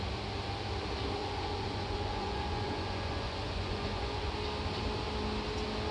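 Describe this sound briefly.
Seibu 2000 series electric train running, heard from on board: steady rumble of wheels on rail, with the motor whine of its chopper-controlled traction motors slowly rising in pitch as it gathers speed.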